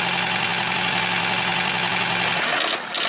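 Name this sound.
motor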